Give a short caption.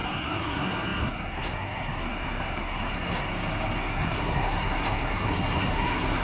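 Concrete truck and trailer-mounted concrete pump running steadily.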